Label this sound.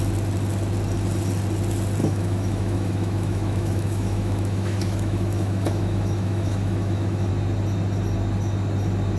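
electrical hum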